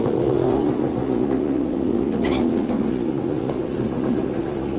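A vehicle engine running steadily nearby, with a short click about two and a half seconds in.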